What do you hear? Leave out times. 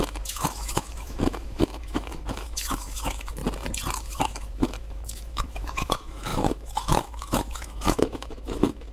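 Ice being chewed, close-miked.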